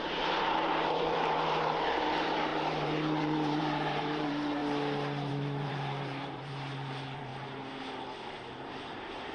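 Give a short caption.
Twin Pratt & Whitney turboprop engines of a PZL-Mielec M28 Skytruck running at power as it flies past low.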